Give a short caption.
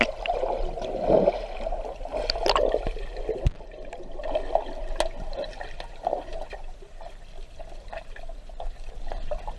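Underwater ambience: muffled water movement and gurgling, with many scattered sharp clicks throughout.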